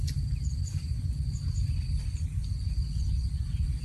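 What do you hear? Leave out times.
Rural outdoor ambience: a steady high-pitched insect drone over a low rumble.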